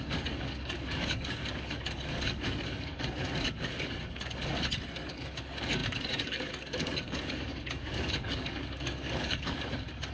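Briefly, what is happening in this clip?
New Holland Super 66 small square baler working behind a Farmall 560 tractor: the baler's drive and plunger rattle and clack continuously over the steady run of the tractor engine.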